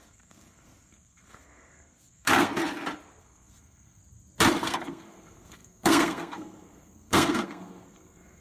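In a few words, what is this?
sledgehammer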